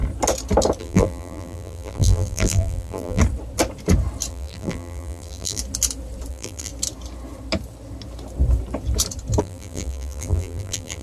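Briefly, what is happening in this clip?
Irregular small clicks and rustles of hands working wires and plastic wire nuts inside an opened hammer drill's housing, with a small screwdriver.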